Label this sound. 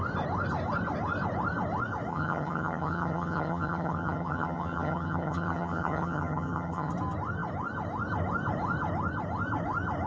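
siren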